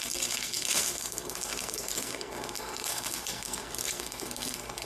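Packaging wrapping crinkling and rustling as it is handled and pulled apart by hand: irregular crackles, loudest about a second in, thinning out near the end.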